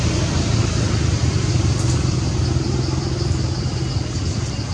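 Steady low rumble of a running engine, with faint short high chirps repeating over it from about two seconds in.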